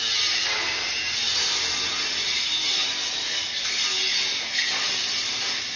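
Angle grinder with an abrasive disc grinding steel truck bodywork: a continuous high, hissing grinding noise that eases briefly about half a second in and again around four and a half seconds in as the disc shifts on the metal.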